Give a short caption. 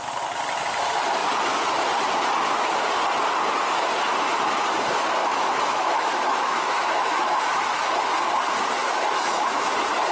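Keikyu electric commuter trains passing close by, a steady loud rolling of steel wheels on the rails.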